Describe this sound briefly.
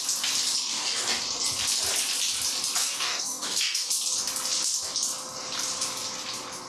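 Water running and splashing while a man washes his hair.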